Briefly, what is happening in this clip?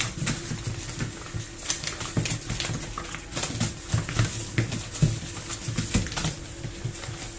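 Almost three-week-old puppies tottering and scrabbling over sheets of newspaper: irregular rustling and crinkling of paper with many small pattering taps of paws.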